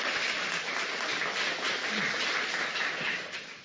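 Audience applauding: dense clapping from many hands that dies away near the end.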